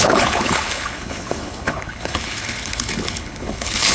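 Rubber boots wading and splashing through shallow water with thin broken ice over it, one loud slosh just after the start and another near the end, with faint ticks in between.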